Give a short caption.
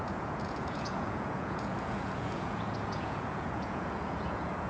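Steady outdoor background noise with a low rumble, marked by a few faint, short high chirps.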